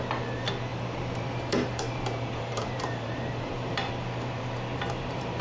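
Scattered light clicks and ticks of small screws and metal parts being handled while fitting an Ender 3 3D printer's bed assembly together, with the sharpest click a little under two seconds in, over a steady low hum.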